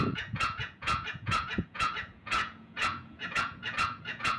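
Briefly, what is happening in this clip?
Green junglefowl cackling.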